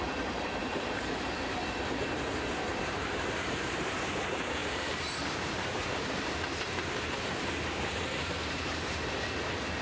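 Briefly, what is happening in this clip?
Freight cars of a mixed manifest train (tank cars and covered hoppers) rolling past at speed: a loud, steady rumble with wheels clattering over the track.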